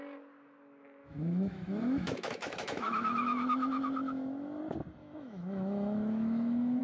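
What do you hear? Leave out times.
Audi 2.7-litre twin-turbo V6 accelerating through the gears, its pitch climbing and dropping back at each shift.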